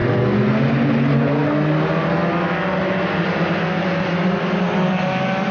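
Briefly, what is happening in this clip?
A pack of IMCA sport compact race cars racing on a dirt oval, their four-cylinder engines running hard together, with the pitch rising and falling continuously as the cars accelerate and back off through the turns.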